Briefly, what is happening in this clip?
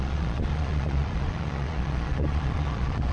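Steady low rumble of road traffic heard from a moving car, with a few light clicks.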